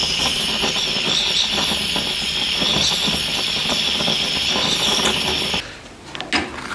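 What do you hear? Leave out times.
Handheld propane torch on a small gas bottle burning with a steady hiss as it heats a small steel spur gear.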